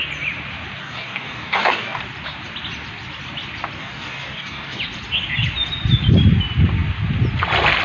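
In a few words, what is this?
cast net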